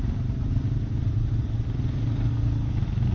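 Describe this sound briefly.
Suzuki KingQuad ATV engines running at low revs while crawling through mud, the note rising and falling a little.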